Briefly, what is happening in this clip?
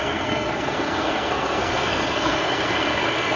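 Handheld MAP gas torch burning with a steady hiss as its flame heats the ejector area of a sheet-steel AK receiver toward red heat for a spot heat treat.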